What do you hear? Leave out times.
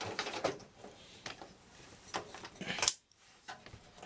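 Hands and a pair of pliers working inside an open desktop PC case: irregular clicks, scrapes and knocks of metal and plastic parts.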